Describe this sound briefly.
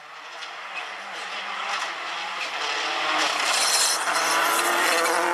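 Subaru Impreza WRC rally car's turbocharged flat-four engine accelerating hard, its pitch climbing through two quick upshifts.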